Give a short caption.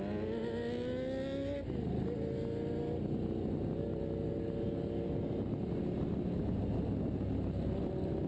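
Motorcycle engines running hard and accelerating through the gears, the pitch climbing again and again and falling back at each shift.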